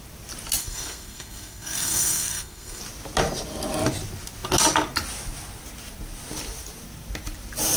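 Clear plastic rulers being slid and set down on paper, with a few sharp clicks as they knock together. Near the end comes a pencil scratching along a ruler's edge as it draws a line.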